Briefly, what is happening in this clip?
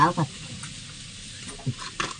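Wood fire in a clay stove crackling under a wok of heating oil: a steady hiss with scattered sharp crackles and pops.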